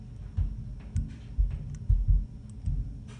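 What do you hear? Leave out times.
Handling noise from a dubbing needle picking legs out of a fly's seal's fur dubbing while it sits in a tying vise.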